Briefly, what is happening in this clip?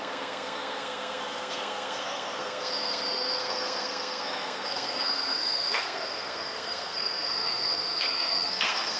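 Steady factory-floor machinery noise.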